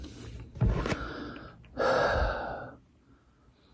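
A man breathing between sentences: a short click and breath about a second in, then a longer breathy exhale, like a sigh, about two seconds in.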